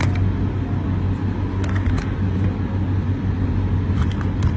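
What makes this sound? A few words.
phone case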